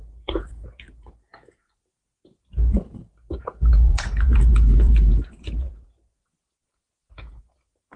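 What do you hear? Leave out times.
Close-miked eating sounds of a person chewing soft ripe banana, with wet mouth smacks and clicks and the banana peel being pulled back.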